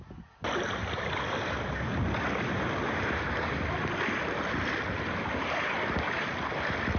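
Loud rushing and splashing of sea water close to the microphone, with waves and wind, from a camera held at the water's surface in a shallow rock pool. It cuts in suddenly about half a second in and cuts off near the end.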